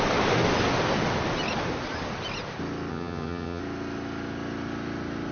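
Ocean-surf rushing from the logo intro, fading away over about three seconds. Then a quieter steady low hum with a few even tones.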